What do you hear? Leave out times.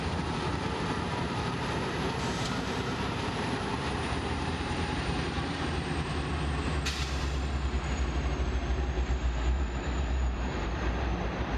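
CN diesel freight locomotives rumbling past at close range, hauling a string of empty tank cars.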